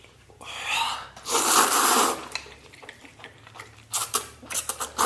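A man slurping a big mouthful of sauced wheat noodles: a long slurp about two seconds in. Near the end come a run of short chewing and mouth clicks and a shorter slurp.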